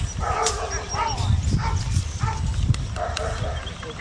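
A dog barking and yipping in short bursts through a steady low rumble of wind or handling noise.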